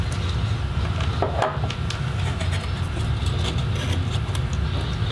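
Steady low background hum, with faint clicks and scrapes of a small Phillips screwdriver working the heatsink screws on a laptop's motherboard, the clearest about one and a half seconds in.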